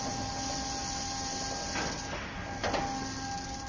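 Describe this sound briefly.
Plate rolling machine running as it bends a metal sheet: a steady motor hum with a thin whine and hiss, and a few faint knocks.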